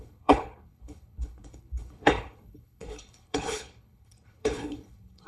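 Chef's knife knocking and cutting against a plastic cutting board in irregular single strokes while trimming fat off duck gizzards, with a quick run of knocks near the end.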